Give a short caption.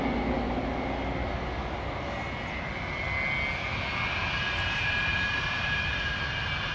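Boeing E-3 Sentry AWACS taxiing on its four Pratt & Whitney TF33 turbofans: a steady jet whine over a broad roar.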